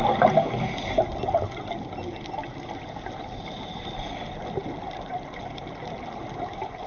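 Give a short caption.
Underwater sound heard through a camera housing.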